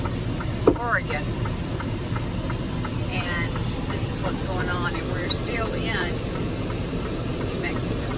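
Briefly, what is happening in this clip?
Steady low drone of a semi truck's engine and road noise heard from inside the cab.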